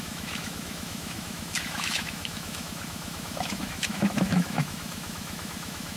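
Scattered short splashes and knocks of hands working in wet mud and at a plastic bucket. The loudest cluster comes about four to five seconds in, as a hand goes into the bucket. Under them runs a steady low engine drone.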